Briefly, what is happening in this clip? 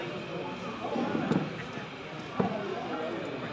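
Indistinct chatter of many voices.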